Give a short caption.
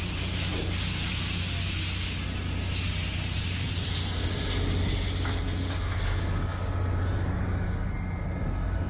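Engine and hydraulic crane of a 5-ton grapple truck working as the grapple lifts a tangle of scrap wire: a steady low engine hum throughout.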